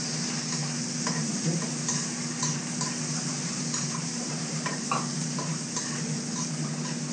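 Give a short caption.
Chopped garlic sizzling in hot oil in a steel wok, with a metal spatula scraping and clicking against the pan as it is stirred.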